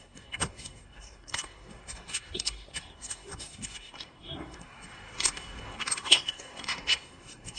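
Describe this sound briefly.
Irregular sharp clicks, taps and knocks of small engine parts and bolts being handled and set down while a Briggs & Stratton lawn mower engine is taken apart by hand.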